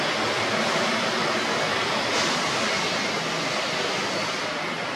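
Steady, even rushing noise with no distinct events, swelling briefly into a brighter hiss about two and a half seconds in.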